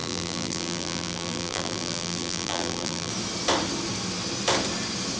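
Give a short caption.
Hammer blows on a ship's wooden hull planking.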